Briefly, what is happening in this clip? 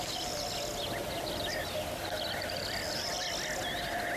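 Background chorus of many small birds chirping and twittering in overlapping short calls, over a steady faint tone.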